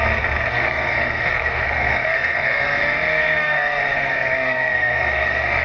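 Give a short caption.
Racing kart engine heard from onboard.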